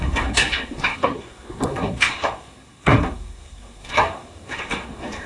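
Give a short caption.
Footsteps and a door being handled in a small room: a string of irregular sharp clicks and knocks.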